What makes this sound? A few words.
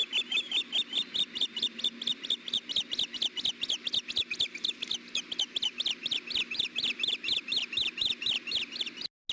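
osprey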